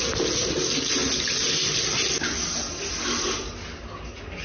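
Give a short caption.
Water running and splashing into a ceramic washbasin as it is rinsed.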